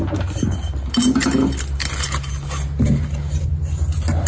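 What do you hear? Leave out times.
Scattered light metal clinks and knocks as the aluminium cylinder head of a Honda ATC200E engine is rocked loose and lifted off the cylinder studs by hand.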